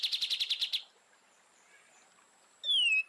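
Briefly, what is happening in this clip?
Harsh songbird calls of the 'tembakan kasar' kind used as masteran for training cage birds.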